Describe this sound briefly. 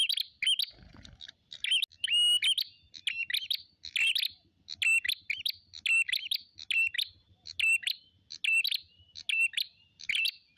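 Ashy tailorbird (prenjak kepala merah) giving its aggressive 'tarung' fighting call.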